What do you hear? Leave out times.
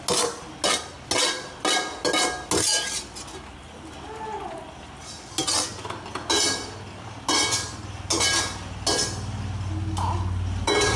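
Metal ladle clanking and scraping in a frying pan while food is stir-fried.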